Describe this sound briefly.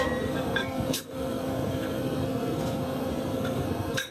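Steady hum of a metal-forming press's motor, with a few sharp metal clanks and knocks spread through as steel wheel discs are handled on the press bed and under the ram.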